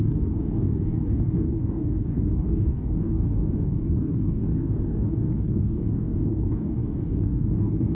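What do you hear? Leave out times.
Cabin noise inside a Boeing 737-8 MAX on approach: a steady, loud, low rumble of airflow and engines, with the wing flaps extended.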